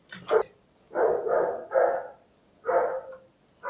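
A dog barking repeatedly, about six short barks, several in quick succession.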